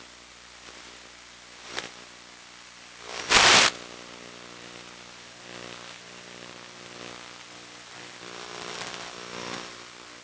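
Static on an analog FPV video link's audio: a steady hiss with a faint hum, a sharp click about two seconds in, a loud burst of crackling static just before four seconds, and rougher static near the end.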